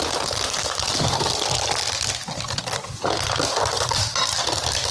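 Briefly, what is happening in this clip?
Plastic wrapping and cardboard packaging crinkling and rustling as they are cut with a knife and pulled off a set of glass baking dishes, with many small crackles throughout.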